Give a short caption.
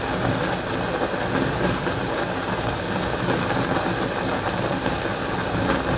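Steady, faint rain falling, an even patter with no distinct drops standing out.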